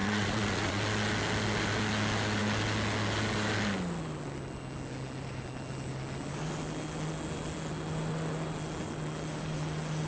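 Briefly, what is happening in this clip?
A model airplane's motor and propeller, heard from on board, running with a steady buzz over a rush of wind.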